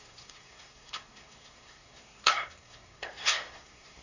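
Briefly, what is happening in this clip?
Metal spatula scraping across a hot flat-top griddle in a series of short, irregular strokes over a steady sizzle, scraping up the minced garlic and seasonings stuck to the cooking surface.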